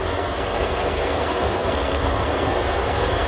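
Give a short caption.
Freight cars rolling past in a steady low rumble with clickety-clack.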